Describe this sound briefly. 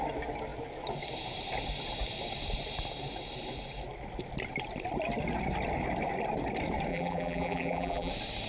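Scuba diver breathing through a regulator.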